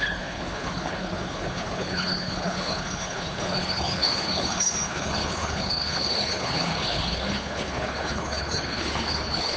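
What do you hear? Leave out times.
Shantui SD22 crawler bulldozer working with a diesel engine running steadily under load. Its steel tracks give off intermittent high squeals and clanks as it pushes dirt and rock.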